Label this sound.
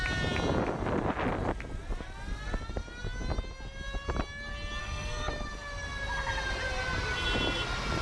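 siren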